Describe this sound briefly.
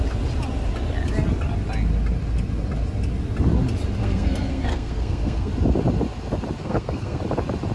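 Mazda Bongo van's engine and road rumble heard from inside the cab as it drives slowly, swelling now and then, with brief low snatches of voices.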